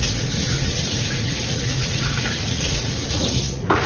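Kitchen tap running in a steady stream, shut off a little before the end, followed by two short knocks.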